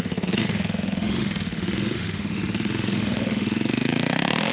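Stunt motorcycle engine running close by at varying revs, then revved hard near the end, its pitch climbing sharply.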